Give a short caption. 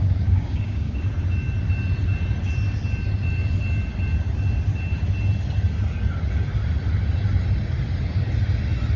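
A loaded double-stack intermodal container train rolling past close by.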